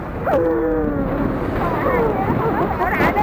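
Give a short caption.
Steady wind and road noise from a moving motorbike.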